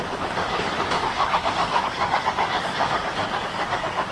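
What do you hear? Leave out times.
Steam-hauled passenger train running away along the track: the coach wheels click over the rail joints in a steady clickety-clack with some hiss, growing fainter as the train draws away.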